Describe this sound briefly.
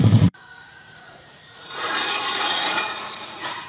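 A homemade T-Rex three-wheeler's 175cc engine running loud and steady.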